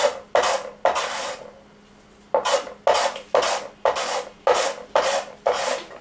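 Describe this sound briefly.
A carrot being shredded into julienne strips.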